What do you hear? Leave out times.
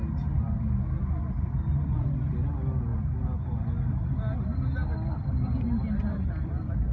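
Low, steady rumble of idling and creeping traffic heard from inside a vehicle, with indistinct voices talking over it throughout.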